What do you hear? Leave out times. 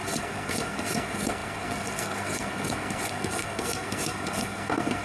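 Toothbrush scrubbing a Huawei Y3 2017 phone's circuit board wet with cleaning liquid: irregular scratchy bristle strokes, a few sharper than the rest.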